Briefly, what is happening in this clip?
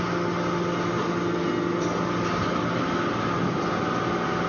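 Hydraulic metal-chip briquetting press running: a steady hum from its hydraulic pump and motor, the lowest tone dropping in and out several times as the press cycles.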